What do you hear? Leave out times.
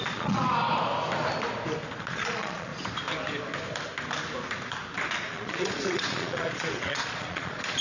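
Table tennis balls clicking irregularly off bats and tables around a sports hall, with voices talking in the background.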